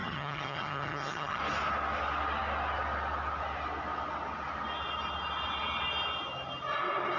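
A marker writing on a whiteboard, with a faint steady high tone during the second half, over a steady low hum in the room.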